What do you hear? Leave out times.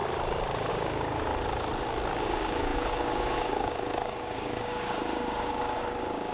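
Airbus H135 helicopter's twin Pratt & Whitney PW206B3 turboshafts and main rotor running at take-off power as it lifts off and climbs away.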